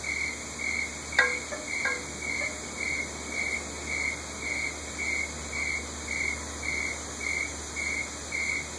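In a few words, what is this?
cricket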